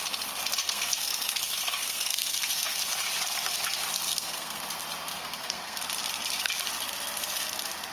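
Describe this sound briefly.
Compact excavator's hydraulic mower head shredding brush and weeds, a dense steady chopping noise over the diesel engine's steady hum.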